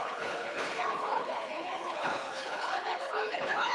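Several people talking and calling out at once, overlapping voices in a sports hall.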